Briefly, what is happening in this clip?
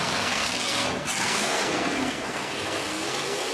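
Demolition-derby pickup truck engines revving hard, the pitch rising and falling again several times as the trucks push and ram, with a few sharp crashes of metal on metal.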